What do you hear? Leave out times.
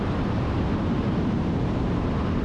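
Steady, loud wind rush over the microphone of a sport motorcycle cruising at highway speed, with the bike's engine running underneath.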